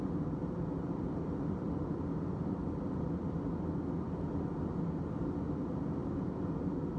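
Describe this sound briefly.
Steady cabin noise of an Airbus A321-231 climbing out after takeoff: a constant rush of air and the hum of its IAE V2500 turbofan engines, unchanging in level.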